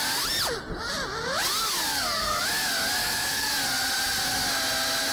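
FPV racing quadcopter's brushless motors whining, the pitch following the throttle: it drops sharply about half a second in, climbs back, then holds a fairly steady high whine.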